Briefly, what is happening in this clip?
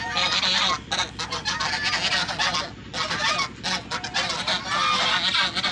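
A flock of white domestic geese honking, many calls overlapping almost without a break.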